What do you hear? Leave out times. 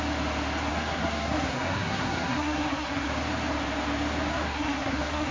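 Lamborghini Gallardo Spyder's V10 engine idling steadily.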